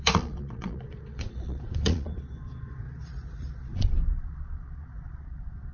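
A few sharp clicks and taps, roughly half a second apart, then a duller thump about three and a half seconds in, over quiet room tone.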